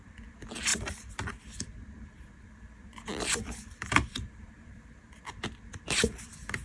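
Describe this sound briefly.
Tarot cards being handled: about half a dozen short papery swishes and rustles as cards are slid one after another off the front of a hand-held deck.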